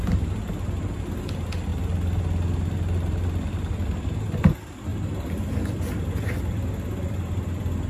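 Small DC micro motor spinning a homemade propeller, a steady low hum. About halfway through there is a sharp click, and the hum drops out for a moment before it carries on.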